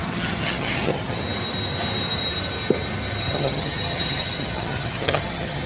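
Handling of a rolled magnetic dartboard as it is slid out of its cardboard box and laid down: scraping, and short light knocks about two and a half seconds in and twice near the end. Under it runs a steady background noise, with a thin high whine through the middle.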